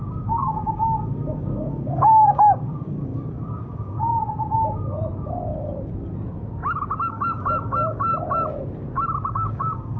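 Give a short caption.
Zebra dove (perkutut) cooing: phrases of short, pitched coos.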